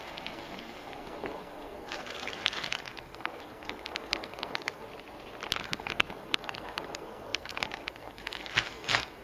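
Slices of bread frying in a skillet: a steady sizzle with sharp crackles and pops, the popping getting busier from about halfway through.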